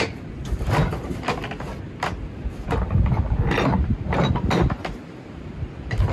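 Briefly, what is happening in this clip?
Scattered clicks and knocks of handling.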